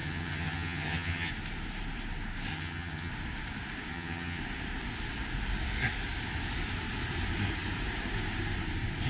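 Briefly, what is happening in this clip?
Street traffic.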